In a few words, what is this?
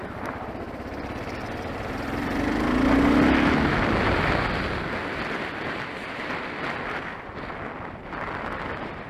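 motorcycle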